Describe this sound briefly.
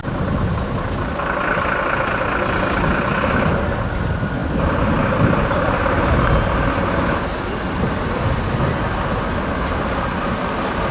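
Heavy lorries with their engines running, with road traffic noise; the sound changes abruptly several times.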